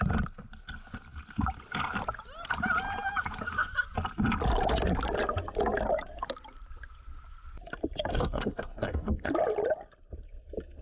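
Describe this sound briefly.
Sea water sloshing and splashing around a snorkeler wading in from a pebble beach.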